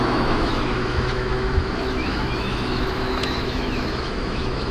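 Steady background hum and hiss with faint even tones. A bird call rises and falls a few times about halfway through.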